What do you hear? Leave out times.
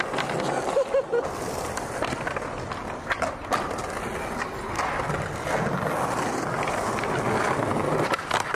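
Skateboard wheels rolling over stone paving tiles with a steady rolling noise, broken several times by sharp clacks of the board.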